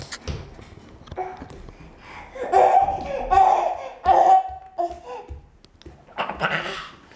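Happy laughter in bursts, high-pitched, loudest from about two and a half to five seconds in, with a short drawn-out squeal near five seconds and another burst near the end.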